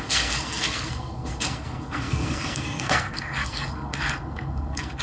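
Baking parchment paper rustling and crinkling faintly as it is gathered from around a baked casserole, with one sharp click about three seconds in.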